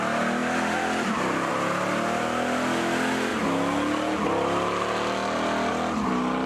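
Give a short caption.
Red first-generation Chevrolet Camaro doing a burnout: the engine is revved hard again and again.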